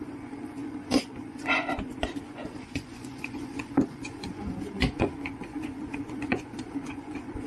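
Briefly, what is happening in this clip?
Scattered sharp taps and knocks as dough is pressed and rolled out with a wooden rolling pin on a silicone mat.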